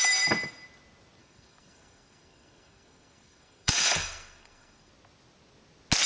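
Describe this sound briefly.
Smith & Wesson M&P15-22 semi-auto rifle firing CCI Quiet .22 LR rounds.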